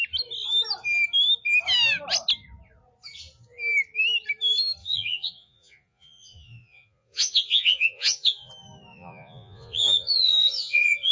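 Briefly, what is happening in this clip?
Oriental magpie-robin (kacer) singing: about six loud bursts of rapid, varied whistles and chattering notes.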